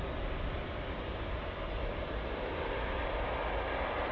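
Airbus A330's Rolls-Royce Trent 700 jet engines running as the airliner rolls along the runway after landing: a steady jet rumble and hiss that grows slightly louder.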